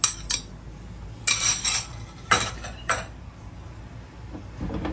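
A metal utensil clinking and scraping against a ceramic bowl as the last of the beaten egg is scraped out into the frying pan: a few sharp clinks, then several short scrapes over about three seconds. A fainter scrape follows near the end.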